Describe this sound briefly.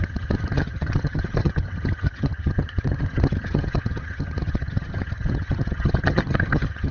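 Mountain bike rolling over a gravel road, heard through a camera mounted on the bike: a steady rumble of tyres on loose stones, frequent irregular rattles and knocks from the jolting bike, and wind buffeting the microphone.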